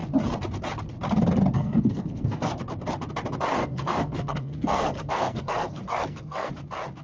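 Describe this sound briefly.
Steel notched trowel scraping and combing cement tile adhesive across a wall in quick repeated strokes.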